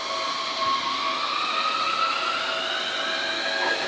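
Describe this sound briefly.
Tokyu 300 series tram pulling away, its electric traction motors giving a whine that rises steadily in pitch as it accelerates.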